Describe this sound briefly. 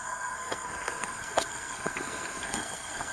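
Steady chorus of night insects trilling at several high pitches, with footsteps and rustling as someone walks through tall grass.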